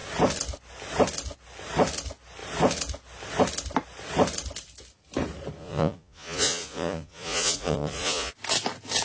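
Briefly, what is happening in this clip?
Slime being worked by hand.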